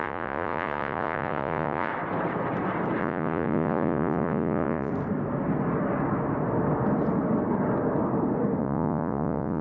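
Jet engine noise from a pair of Canadair CT-114 Tutor jets, each with a single turbojet, flying an aerobatic pass overhead. The noise is steady and even.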